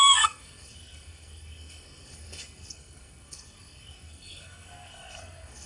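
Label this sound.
monkey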